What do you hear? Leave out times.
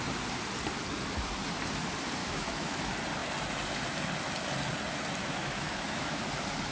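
Water of a small rocky mountain stream running down a cascade into a pool: a steady rush that grows gradually louder.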